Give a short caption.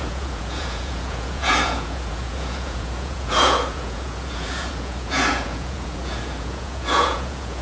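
A person breathing hard and catching his breath after exercise.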